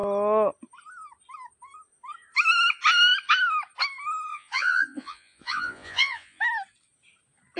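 A young puppy whining and yelping in a run of short, high-pitched cries, many rising then falling, louder from about two and a half seconds in. At the very start a woman's voice briefly calls out.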